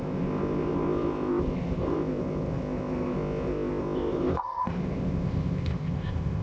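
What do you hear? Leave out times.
Cammed car's engine accelerating hard, heard from inside the cabin.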